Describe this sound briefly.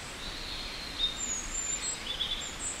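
Small birds chirping and trilling, many short high calls overlapping one another throughout, over faint steady background noise.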